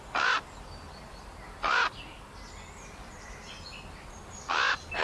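Crow cawing: single caws about a half and one and a half seconds in, then three caws in quick succession near the end.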